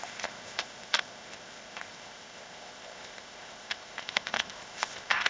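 Scattered sharp metallic clicks and taps of a wrench working the gearbox drain plug loose on a Ural motorcycle: a few single clicks, then a small cluster about three and a half seconds in and another near the end.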